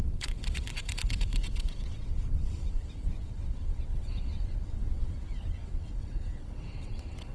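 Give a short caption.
Steady low outdoor rumble.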